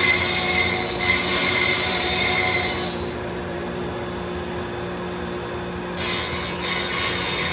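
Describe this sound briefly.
Lead CNC 1015 router's 80 mm spindle running at low speed with a steady hum while the bit drills and bores a T-nut hole into the MDF spoilboard.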